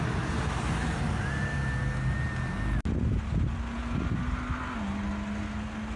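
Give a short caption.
Street-racing car engine running hard. Its pitch falls away.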